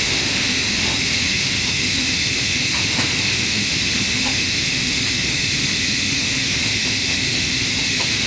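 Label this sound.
hiss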